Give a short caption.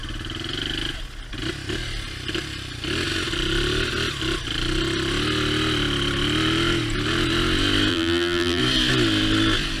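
A 2002 Honda XR80R's small single-cylinder four-stroke engine running as the dirt bike is ridden.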